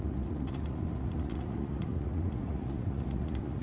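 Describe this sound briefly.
Steady engine drone and road noise heard from inside a moving long-distance coach, with small clicks scattered throughout.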